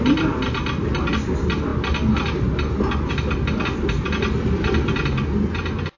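Disneyland Railroad steam train, Fred Gurley No. 3 with its open excursion coaches, rolling along the track. It makes a steady rumble with a quick, uneven run of clicks and clacks from the wheels and cars.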